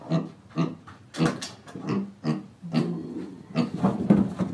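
A small animal making short, low grunting calls, repeated about twice a second.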